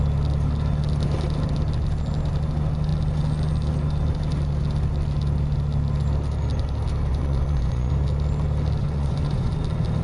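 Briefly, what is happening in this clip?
Steady low drone of a car driving on a snow-covered road, heard from inside the cabin: engine and tyre rumble at an even speed.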